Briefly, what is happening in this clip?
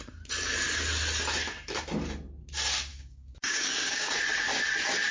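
Small battery-powered toy car running on a plastic track with a loop: its little electric motor gives a steady high whine and its wheels rattle over the track.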